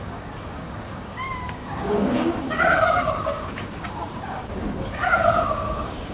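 An animal calling twice, each call drawn out for about a second, the two calls about two and a half seconds apart.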